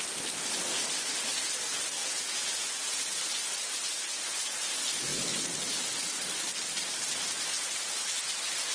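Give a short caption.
Heavy rain pouring steadily in a thunderstorm, a dense unbroken hiss.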